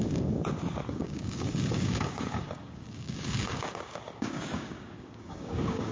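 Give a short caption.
Aerial fireworks shells bursting over a lake: many sharp cracks and pops, with stretches of low rumble that rise and fade several times.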